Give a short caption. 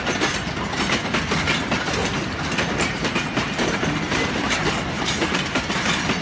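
Railway tank wagons of a freight train rolling past close by, their wheels clacking steadily over the rail joints with a continuous rumble.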